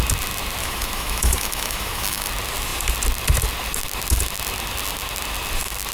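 Computer keyboard keys clicking in irregular clusters of keystrokes, some with a dull low thud, over a faint steady hum.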